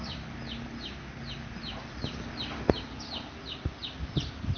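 A bird's faint, high peeps, each falling in pitch, repeating steadily about two or three times a second, with one sharp click about three seconds in.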